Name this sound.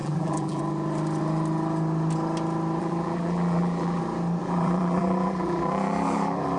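car engine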